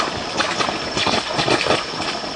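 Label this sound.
rural ambience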